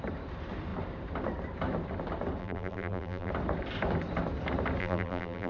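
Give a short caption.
Shonan Monorail suspended monorail car running at speed, heard from inside the car: steady rubber-tyre and motor rumble with a low hum and frequent small clicks and rattles.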